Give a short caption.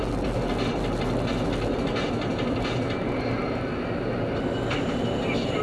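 Steady road noise inside a car cabin at freeway speed: tyre and wind noise over a low rumble from the car.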